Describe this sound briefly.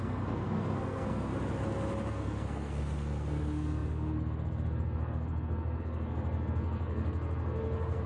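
Diesel railcar running on the track, heard from inside the front of the train.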